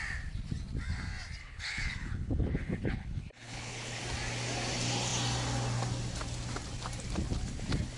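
Birds calling with short harsh cries. A little over three seconds in the sound breaks off abruptly, and a steady low hum follows with a few light clicks near the end.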